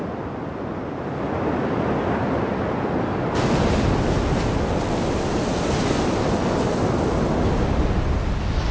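Ocean surf: waves breaking in a steady rush of water that suddenly turns louder and hissier a little over three seconds in.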